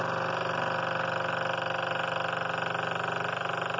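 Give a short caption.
Scroll saw running steadily with a motor hum, its non-reverse-tooth blade cutting slowly across the grain of a thick cedar block.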